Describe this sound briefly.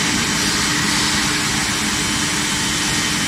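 Steel-bar induction hardening and tempering line running: a steady, even rushing noise with a few thin steady whining tones over it.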